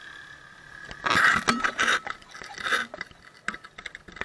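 Handling noise from fingers gripping a handheld action camera: a loud rustle with a sharp click about one and a half seconds in, further rustles, then a run of small clicks near the end.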